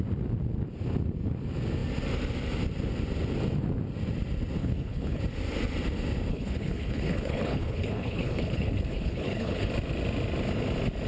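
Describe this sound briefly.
Motorcycle engine running steadily while riding along a dirt track, with wind rumble on the microphone.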